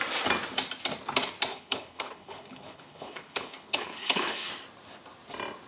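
Irregular clicks, knocks and clatter of small tools and parts being handled and set down on a workbench.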